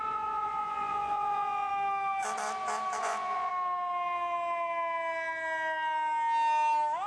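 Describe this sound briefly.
Fire engine responding with its siren.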